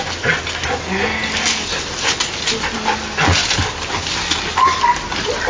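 A Rottweiler working a spring pole toy hung from a tree branch, breathing hard as it jumps and tugs, with scattered knocks and scrapes and a brief high whine about four and a half seconds in.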